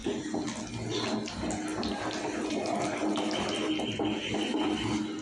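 Gram flour and oil mixture bubbling and sizzling with a steady hiss in a pan, stirred with a wooden spatula, with scattered small pops and scrapes. Besan is cooking in oil on a low flame.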